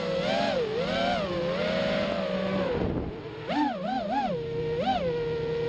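Brushless motors and 5051 props of a 210-size FPV racing quad whining in flight, the pitch rising and falling with the throttle. It dips a little past the middle, gives three quick throttle blips, then one more, and settles into a steady whine.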